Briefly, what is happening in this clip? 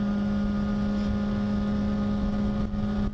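Sport motorcycle engine holding one steady note while cruising at constant speed, with wind rumble on the helmet-mounted microphone.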